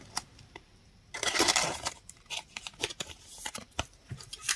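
Clear plastic card sleeve crinkling and rustling as it is handled with a trading card, loudest in one short rustle about one and a half seconds in, with light clicks and taps of cards being handled.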